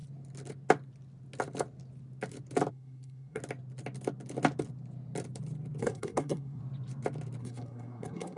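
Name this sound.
pencils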